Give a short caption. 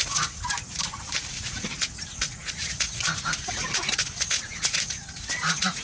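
Cleaver slicing raw beef on a wooden chopping board.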